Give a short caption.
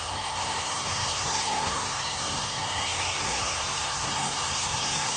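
Electric circular saw running steadily under load as it cuts up through a wooden pergola beam to remove it.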